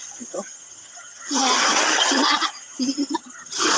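Water splashing as a fishing net is pulled in by hand over the side of a small boat: one longer splashing stretch in the middle and another near the end, with brief short voices in between.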